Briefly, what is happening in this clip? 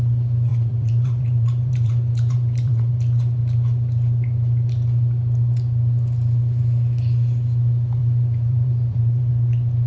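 A loud, steady low hum, with scattered crisp crunches and clicks of someone biting and chewing crispy fried chicken.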